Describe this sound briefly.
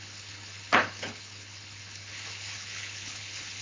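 Minced meat and onion sizzling steadily as they fry in a stainless-steel pan, stirred with a wooden spoon.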